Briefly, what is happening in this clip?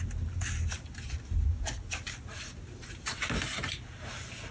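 Paper and cardboard packaging being handled: irregular rustling and sliding of the paper documentation envelope and manual leaflet, with light taps and clicks as items are taken from the box and laid on a wooden table.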